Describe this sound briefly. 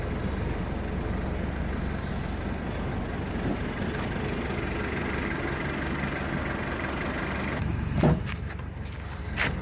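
Hyundai Grace van's engine idling steadily.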